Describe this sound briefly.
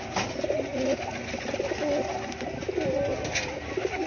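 A flock of domestic pigeons cooing continuously as they feed, the coos overlapping into a steady warble, with occasional sharp taps scattered through it.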